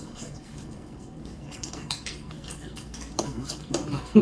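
Close-miked eating sounds: scattered soft, wet clicks and smacks of chewing fried chicken, with a few short vocal sounds near the end.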